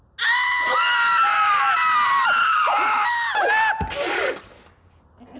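A goat and a man screaming at the same time in long, loud, overlapping screams that last about four seconds, with a knock near the end.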